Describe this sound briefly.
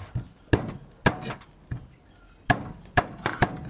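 Cleaver chopping chicken feet on a wooden chopping block: sharp knocks in irregular clusters, several strikes close together, with pauses between groups.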